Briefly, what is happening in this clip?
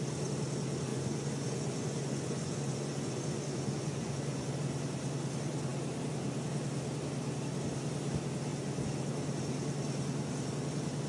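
Richpeace multi-head embroidery machine stitching quilted saddle pads, running steadily with a fast, even rattle of needle strokes.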